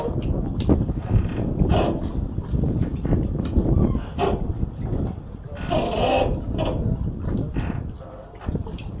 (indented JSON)
{
  "title": "Gothenburg, ferry terminal creeking speech",
  "date": "2010-08-05 12:07:00",
  "description": "the ferry terminal ponton is waiting for the ship to come. As time in water is waves, and waves on matter are sound, this is the time to wait till the ferry arrives.",
  "latitude": "57.70",
  "longitude": "11.95",
  "timezone": "Europe/Copenhagen"
}